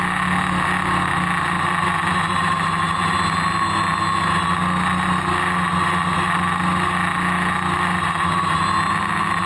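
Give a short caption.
Electric motors and spinning propellers of a multirotor drone, heard up close from its onboard camera: a steady whine whose pitch wavers gently up and down as the motors adjust their speed in flight, over a constant low hum.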